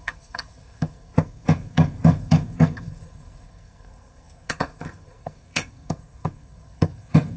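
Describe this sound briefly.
Hammer blows on a metal tube used as a seal driver, tapping the magneto-side crankshaft oil seal into the D50B0 engine's crankcase.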